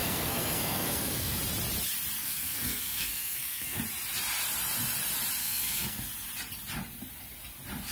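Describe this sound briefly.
Steam locomotive LMS Princess Coronation Class 6233 'Duchess of Sutherland' starting away with its cylinder drain cocks open, a loud steady hiss of steam.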